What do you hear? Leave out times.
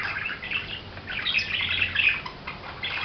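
Several budgerigars chattering: a continuous warble of quick, overlapping chirps.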